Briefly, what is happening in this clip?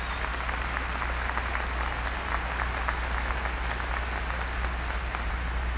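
A large audience applauding: a dense, steady patter of many hands clapping.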